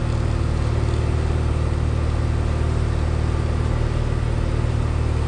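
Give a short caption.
Diamond DA40 light aircraft's piston engine and propeller drone heard from inside the cockpit, running steadily.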